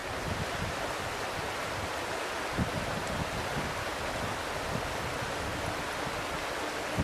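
Shallow river water rushing over stones in a riffle, a steady even rush, with a few brief low bumps of wind on the microphone.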